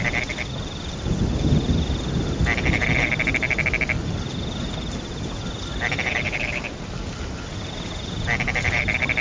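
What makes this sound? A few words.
frogs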